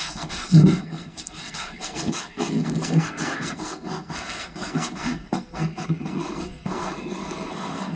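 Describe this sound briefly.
A plastic squeegee and fingertips rubbing and scraping a vinyl registration decal down onto a painted aluminum boat hull, in a steady run of small rubs and scratches.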